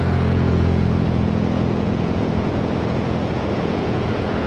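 A motor vehicle's engine hums close by, strongest over the first two seconds and then fading, over a steady rush of water churning out below the barrage gates.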